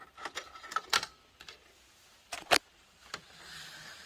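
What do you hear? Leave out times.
Rapid clicking and scraping of a Revox A77 reproduce-amplifier circuit card being pushed into its edge-connector slot among the deck's plug-in boards.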